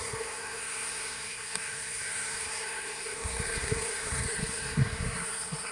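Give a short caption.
Small motor and propeller of a radio-controlled model paraglider (paramotor) buzzing steadily as it flies overhead.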